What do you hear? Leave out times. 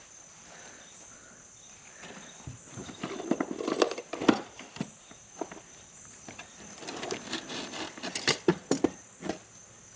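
Hands rummaging through a wooden drawer and a tin box of small metal sewing-machine attachments, giving irregular clicks, rattles and rustles. Insects chirr steadily in the background.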